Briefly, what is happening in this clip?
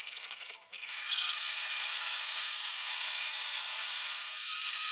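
Coping saw cutting into a hardwood strip held in a vise.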